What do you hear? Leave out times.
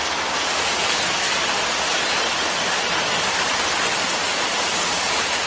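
Steady rush of flowing river water, an even noise with no change in level.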